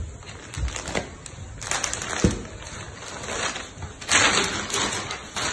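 Handling noise from a saree being moved: fabric rustling in short bursts with light knocks and clicks, the longest rustle about four seconds in.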